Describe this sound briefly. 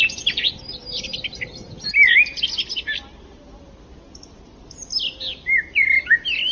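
Songbirds chirping and trilling in rapid, varied bursts with short lulls between them.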